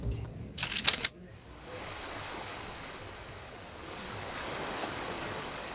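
Ocean surf breaking on rocks below a cliff: a steady washing hiss that swells and eases. A brief sharp burst of noise comes about a second in.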